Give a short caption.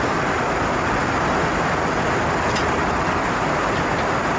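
Steady, loud rush of cabin noise inside an Airbus A320-232 airliner: airflow and engine noise heard from a passenger seat.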